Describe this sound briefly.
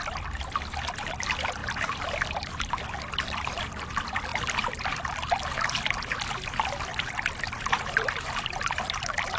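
Small mountain stream tumbling in a short cascade over boulders into a rocky pool: a steady, even rush of splashing and trickling water with fine flickering detail and no pauses.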